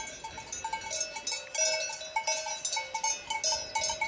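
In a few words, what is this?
cowbell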